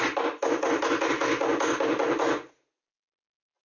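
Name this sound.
wood tapping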